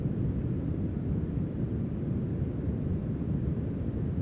Parques Nacional Yendegaia, Magallanes y la Antártica Chilena, Chile - storm log - the watershed
Rockwell Kent Trail wathershed, wind SW 20 km/h, ZOOM F1, XYH-6 cap
Almost 100 years ago the artist and explorer Rockwell Kent crossed the Baldivia Chain between Seno Almirantazgo and the Beagle Channel via the Lapataia Valley. His documentation* of the landscape and climate is one of the first descriptions of this passage and serves as an important historic reference.
The intention of this research trip under the scientific direction of Alfredo Prieto was to highlight the significance of indigenous traces present in Tierra del Fuego, inter-ethnic traces which are bio-cultural routes of the past (stemming from the exchange of goods and genes). In particular, we explored potential indigenous cultural marks that Rockwell Kent described, traces that would connect the ancestors of the Yagán community with the Kawesqar and Selk’nam in the Almirantazgo Seno area.
*Rockwell Kent, Voyaging, Southward from the Strait of Magellan, G.P. Putnam’s Sons/The Knickerbocker Press, 1924
Región de Magallanes y de la Antártica Chilena, Chile, 24 February 2021